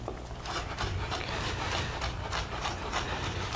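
Chef's knife mincing ginger on a wooden cutting board: a quick, uneven series of taps, roughly three a second, starting about half a second in.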